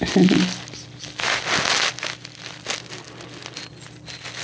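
Close handling and rustling noises: a short loud bump about half a second in, then a longer scuffing rustle around two seconds in and a few faint ticks.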